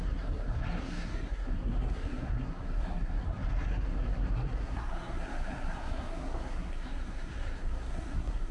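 Steady low outdoor rumble of street ambience, heaviest in the bass and wavering throughout.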